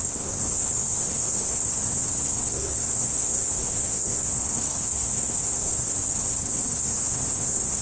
Province of Vladimir - Evening forest.
Cicadas, Dog barking